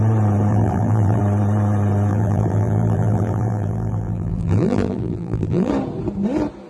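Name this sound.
car engine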